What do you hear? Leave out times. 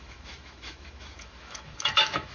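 A few faint clicks and knocks.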